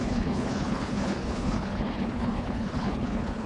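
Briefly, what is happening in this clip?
Steady rushing of wind, laid over a low steady hum.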